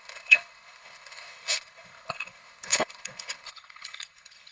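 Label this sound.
wrench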